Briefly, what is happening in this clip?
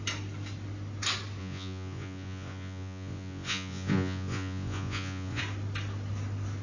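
Scattered light clicks and knocks of a wood drill bit being changed and fitted into a drill, with small parts handled on the table, over a faint steady low hum.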